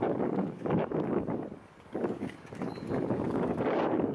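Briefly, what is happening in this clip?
Strong wind buffeting the microphone in irregular gusts, with short lulls between them.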